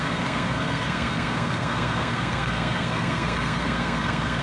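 Model intermodal train's cars rolling steadily past along the track, a continuous noise of small wheels running on rail.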